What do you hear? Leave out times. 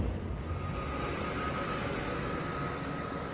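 Rail traffic on street tracks: light-rail trams and a rail maintenance vehicle running through a junction.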